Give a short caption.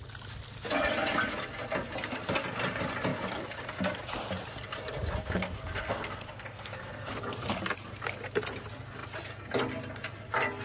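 Mesh crawfish trap pulled dripping from the water and emptied into an aluminum sorting tray.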